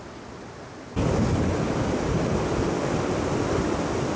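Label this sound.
river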